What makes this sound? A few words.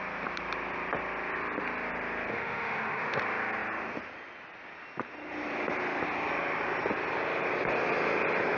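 footsteps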